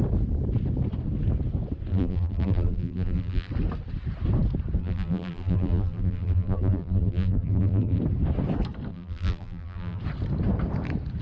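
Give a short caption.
Wind buffeting the microphone on a small boat at sea, with water sloshing along the hull and scattered knocks.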